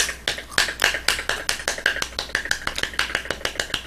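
Rapid, light hand claps, a quick even patter of about nine sharp claps a second.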